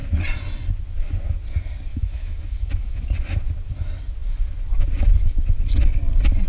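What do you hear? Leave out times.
A rock climber breathing hard while climbing.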